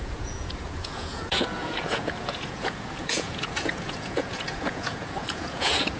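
Close-up eating sounds: chopsticks clicking against a ceramic bowl as food is shovelled from the bowl's rim into the mouth, with a few louder slurps and chewing.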